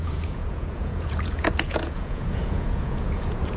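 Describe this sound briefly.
Mussel shells clicking and cracking in scattered sharp snaps as clumps are torn off submerged rocks and dropped into a plastic tub, over a steady low rumble.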